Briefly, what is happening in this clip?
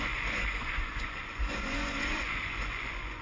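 Dirt bike engine revving up and down as the bike rides a rocky trail, with sharp knocks from the wheels and chassis hitting rocks, heard from a helmet-mounted camera.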